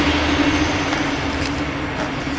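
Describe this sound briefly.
City street traffic.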